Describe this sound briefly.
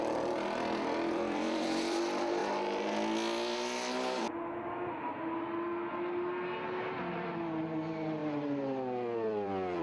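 Honda RC213V MotoGP bike's 1000cc V4 engine running at high revs, heard in three cut-together shots.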